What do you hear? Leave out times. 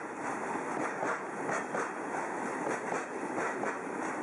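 A long freight train of covered hopper wagons rolling past close by: a steady loud rumble with a rapid, continuous clatter of wheels passing over rail joints.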